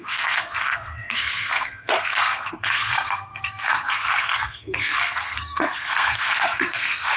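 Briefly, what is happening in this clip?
A hand squishing and kneading raw chicken pieces in masala marinade in a plastic bowl: irregular wet squelches.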